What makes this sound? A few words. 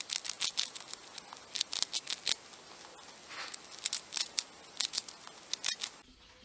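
cow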